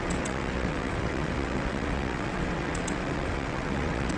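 Three pairs of short computer mouse clicks over a steady faint hiss, as web pages are clicked through.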